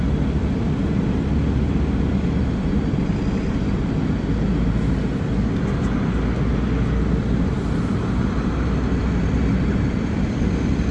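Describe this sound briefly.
A motor vehicle passing on the street.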